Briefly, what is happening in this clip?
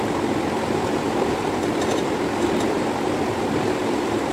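Steady background noise, an even low rush with no pitch or rhythm.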